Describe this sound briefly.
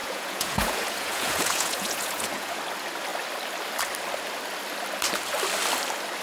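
Stream flowing.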